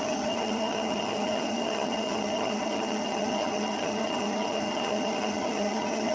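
Electric stand mixer running steadily, its beater churning a thin mantecada batter in a stainless steel bowl.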